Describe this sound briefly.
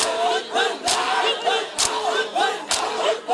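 Crowd of mourners performing matam: open hands slap bare chests in unison.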